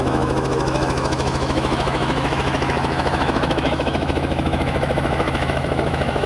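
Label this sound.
helicopter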